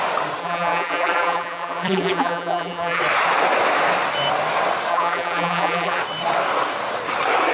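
Small waves washing onto a sandy beach, swelling and fading every two to three seconds, with faint voices of people in the background.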